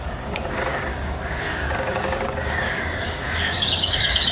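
Garden birds calling and singing, short high calls here and there, then a fast, bright run of repeated high notes about three and a half seconds in that lasts to the end.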